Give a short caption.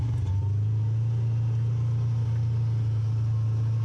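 Side-by-side utility vehicle's engine running under way, a steady low drone that rises and falls in pitch with the throttle.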